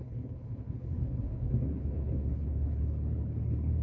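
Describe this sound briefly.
City bus heard from inside the cabin: steady engine and road rumble while driving.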